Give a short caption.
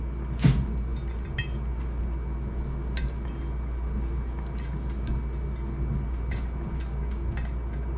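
Safety wire and small hand tools clinking and tapping against a drilled steel brake rotor and its bolt heads as the wire is fed through and tucked in: clusters of sharp metallic ticks with a few louder knocks, over a steady low hum.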